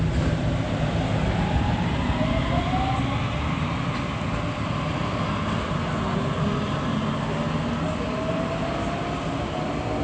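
Budapest M3 metro train pulling out of the station and accelerating away into the tunnel: a low rumble of wheels on rail with rising whines as it picks up speed, fading a little as it goes.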